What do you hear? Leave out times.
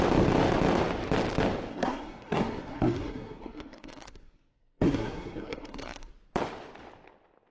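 Aerial firework shells bursting in rapid volleys of sharp bangs with crackling tails. The barrage cuts off abruptly several times, with brief silences between volleys.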